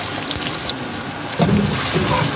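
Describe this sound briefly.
Freshly sliced red onions sizzling in hot oil in a cooking pot as they start to fry, a steady hiss.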